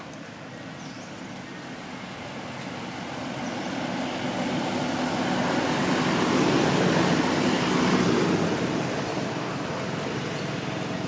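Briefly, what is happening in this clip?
A motor vehicle passing by.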